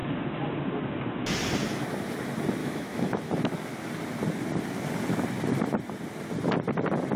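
Storm wind and heavy seas aboard a bulk carrier pitching into waves: a steady rush of wind and water, with sharp cracks scattered through the second half as waves break over the bow and spray strikes.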